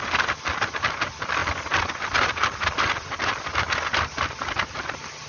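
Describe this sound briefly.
Speedboat under way at speed: a steady engine hum beneath loud rushing wind and water spray along the hull.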